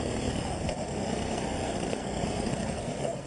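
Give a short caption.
Racing kart's engine heard on board, running hard, its pitch rising and falling as the kart accelerates and lifts through the corners of an indoor track.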